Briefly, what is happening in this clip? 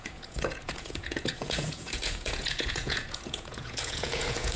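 Plastic shrink wrap on a card-game box being picked at and peeled off.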